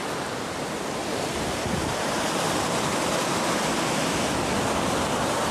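Ocean surf breaking and washing up the beach, a steady rush that swells louder about two seconds in.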